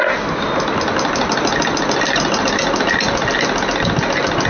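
Old Pfaff 30 sewing machine, freshly serviced, being turned by its hand crank. The mechanism gives a steady, fast clatter of fine ticks, after a short, loud clunk at the very start.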